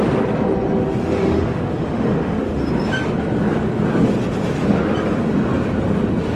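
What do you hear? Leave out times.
Freight train of loaded flatcars rolling steadily past, steel wheels clattering over the rail joints, with brief high wheel squeals now and then.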